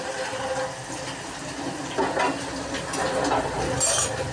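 Potato fries deep-frying in hot oil in a wok, a steady sizzling and bubbling. A perforated metal skimmer knocks and scrapes against the pan a few times, with a brief louder hiss about four seconds in.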